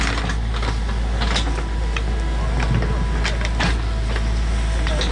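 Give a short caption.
Sany mini excavator's diesel engine running steadily under digging load, with short sharp knocks and clatter as the bucket scrapes through stony dirt.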